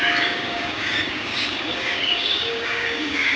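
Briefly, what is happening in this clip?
Roadside outdoor ambience with steady traffic noise and birds calling.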